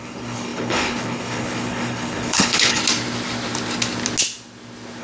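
A long-reach utility lighter in use to shrink heat-shrink tubing over a wall adapter's prongs: a few light clicks about two and a half seconds in, then one sharp click about four seconds in as the lighter is sparked again, over a faint steady hum.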